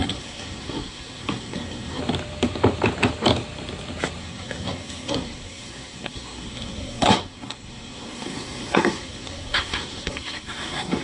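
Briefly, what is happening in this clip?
Plastic lower grille being fitted into a car's plastic front bumper cover by hand: scattered light knocks and rattles of plastic on plastic, with four sharp snaps as clips click into place.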